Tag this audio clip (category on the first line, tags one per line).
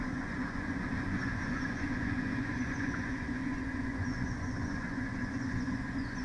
Soundscapes > Nature
field-recording
artistic-intervention
soundscape
sound-installation
weather-data
modified-soundscape
raspberry-pi
data-to-sound
natural-soundscape
phenological-recording
Dendrophone
alice-holt-forest
nature